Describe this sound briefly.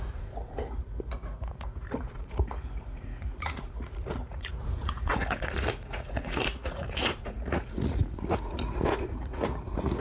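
Close-up chewing of a raw napa cabbage leaf wrap (ssam).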